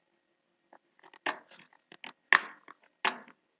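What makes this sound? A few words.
click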